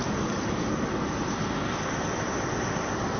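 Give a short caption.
First Great Western High Speed Train: Mark 3 coaches running past.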